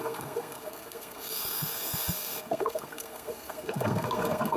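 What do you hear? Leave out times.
Scuba breathing through a regulator heard underwater.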